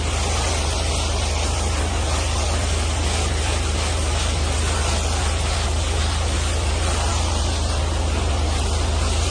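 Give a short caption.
A 500-bar high-pressure washer jet spraying continuously, giving a loud, steady hiss of water with a steady low hum underneath.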